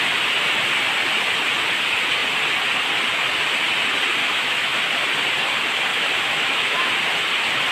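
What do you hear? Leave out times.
Heavy rain pouring down on leaves and ground: a loud, steady, dense hiss that never lets up.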